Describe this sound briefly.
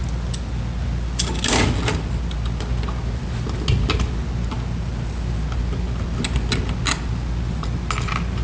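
Scattered small clicks and taps of a screwdriver and a plastic thermostat wall plate as the plate is handled and screwed to the wall.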